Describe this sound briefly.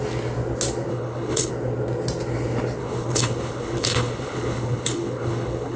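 Scattered small clicks and ticks as foam adhesive dots are peeled from their backing sheet and pressed onto the back of a paper card panel to pop it up.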